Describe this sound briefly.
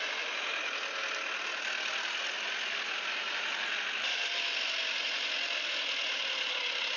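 Small electric drive motors and gearboxes of RC toy tractors whirring steadily under load while one tows the other.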